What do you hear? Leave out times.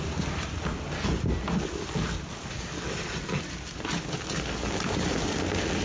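A long, soap-soaked kitchen sponge squeezed and kneaded by hand in a sink of dish-soap foam: irregular wet squelches and the fizzing crackle of the foam, some squeezes louder than others.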